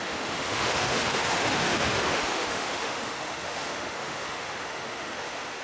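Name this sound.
ocean waves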